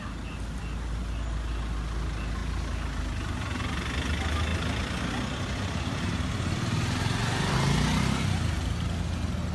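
A pickup truck drives past close by, its engine and tyres growing louder to a peak about seven and a half seconds in, then easing off.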